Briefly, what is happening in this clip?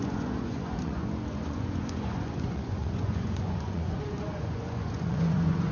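Street market background of low murmur and traffic hum, with a few faint crackles from a charcoal grill of salt-crusted fish.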